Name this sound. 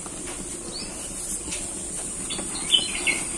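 rolling pin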